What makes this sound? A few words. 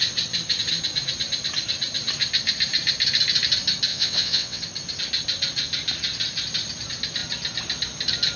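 insects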